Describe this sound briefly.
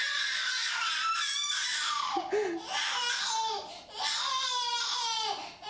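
Infant crying in a fit of fussing.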